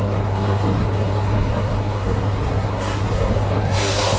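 Steady low hum of room noise, with the papery rustle of banknotes being counted by hand, loudest near the end.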